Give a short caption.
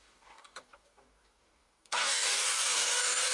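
Electric chop saw (sliding mitre saw) cutting through 4x2 joinery softwood. A few faint knocks and handling sounds come first.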